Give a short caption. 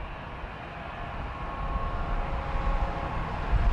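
Airbus A380 jet engines on approach.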